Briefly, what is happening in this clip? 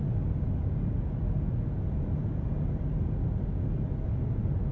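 Airbus A320 flight deck on approach: a steady low rumble of airflow and engines, with a faint steady whine above it.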